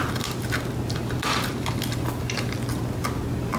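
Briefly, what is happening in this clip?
Samoyed chewing and crunching a dry biscuit treat taken from a hand: irregular sharp crunches and clicks, a few louder bites among quieter nibbling.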